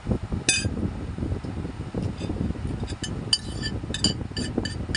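Metal spoon clinking against a bowl while eating, with one ringing clink about a second in and a quick run of clinks in the second half, over close-up chewing and mouth noises.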